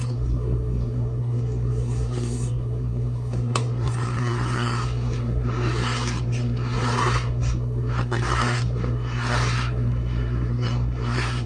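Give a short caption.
Raw cornstarch being chewed close to the microphone.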